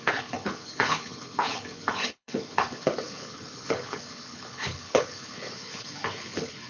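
Kitchen clatter: a knife tapping and scraping diced onion on a wooden chopping board, and utensils knocking, in irregular sharp knocks over a faint steady hiss.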